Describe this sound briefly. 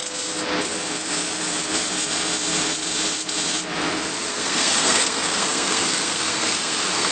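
Arc welding on steel roll-cage tubes.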